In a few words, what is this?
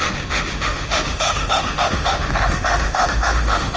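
cat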